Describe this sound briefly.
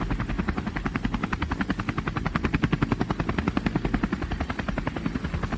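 DJI Phantom quadcopter's motors and propellers buzzing steadily in flight, a fast, even pulsing.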